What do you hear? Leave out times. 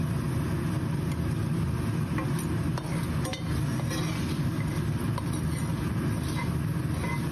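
Sweet potato pieces frying in oil in a nonstick pan, with light crackling and the occasional scrape of a spatula turning them, over a loud steady low rumble.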